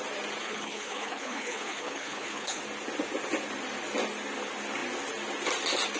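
Steady mechanical hum with a constant low tone, with scattered short rustles and crackles from about halfway through.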